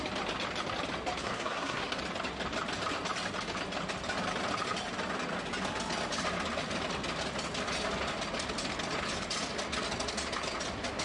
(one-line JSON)
{"title": "Santa Monica, USA, rollercoaster, recorded by VJ Rhaps", "latitude": "34.01", "longitude": "-118.50", "timezone": "Europe/Berlin"}